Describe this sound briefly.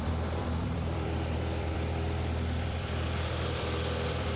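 Cessna 172's piston engine and propeller droning steadily in flight, heard loud from inside the cabin, with a hiss of rushing air over it.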